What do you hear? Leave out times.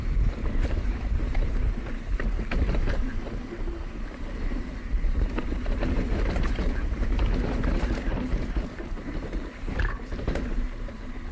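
Pivot Switchblade full-suspension mountain bike rolling fast down a dirt trail, heard from a body-mounted camera: wind buffeting the microphone over a steady rumble, with the rattle and knocks of the bike over roots and rocks.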